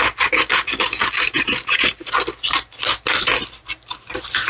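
Scissors cutting a sheet of paper in a run of quick snips, several a second, with a few brief pauses between runs.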